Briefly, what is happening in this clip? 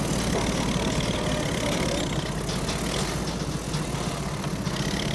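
Tractor diesel engine running steadily.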